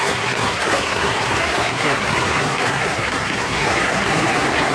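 Thousands of football fans in a stadium stand cheering and clapping together.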